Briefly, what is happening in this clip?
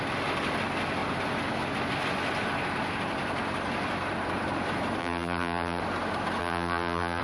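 Tractor-driven wheat thresher running steadily: the tractor engine's hum under the clatter and rush of the threshing drum and shaking sieves as grain and chaff pass through.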